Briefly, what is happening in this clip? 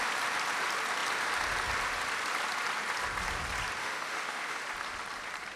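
A large crowd applauding steadily.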